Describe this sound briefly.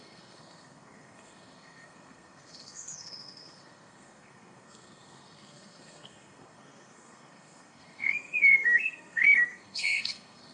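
Woodland birdsong: several birds chirping and whistling over a steady faint hiss.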